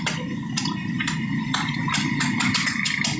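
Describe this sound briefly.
Koi sucking and splashing at the water surface around a hand held in the pond.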